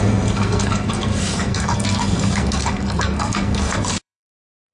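Buttermilk pouring from a plastic jug into a steel bowl, followed by a dog lapping it up in a run of quick wet laps. The sound cuts off suddenly about four seconds in.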